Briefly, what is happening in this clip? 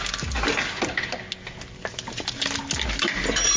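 Metal hand wrenches clinking and scraping against each other and against engine-bay hardware while being fitted onto a bolt, as a string of irregular light clicks and taps.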